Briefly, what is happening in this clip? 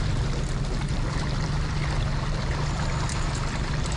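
Outboard boat motor running steadily at low speed, a continuous low drone.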